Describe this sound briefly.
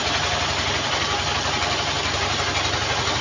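Engine-driven sawmill band saw running steadily while its blade rips a log lengthwise. The sound grows louder and quieter several times.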